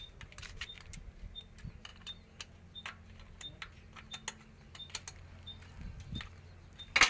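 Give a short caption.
Scattered metallic clicks and clinks of truck battery terminals and cable clamps being handled and fitted.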